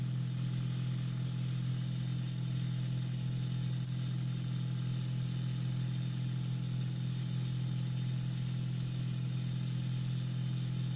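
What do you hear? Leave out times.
A steady low mechanical hum, as of a motor running, holding one pitch without change.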